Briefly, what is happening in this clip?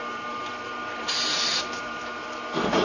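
Milling machine spindle running with a steady whine.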